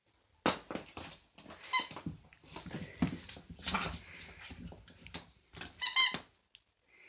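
Rubber squeaky dog toy squeaking: faintly about one and a half seconds in, then a short loud squeak near the end. Between them come scattered clicks, knocks and rustling as a puppy handles and chews its toys on a hard floor.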